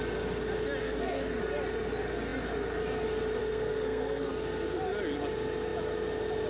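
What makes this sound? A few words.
fire engine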